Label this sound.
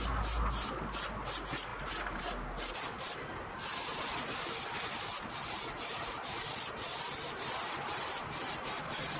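spray gun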